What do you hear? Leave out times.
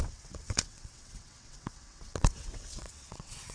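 Close-miked tapping and scratching on small handheld objects.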